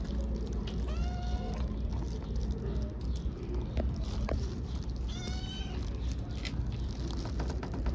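Hungry black-and-white kitten meowing for food: two short, high-pitched meows, about half a second in and again past the middle, with a single sharp click between them.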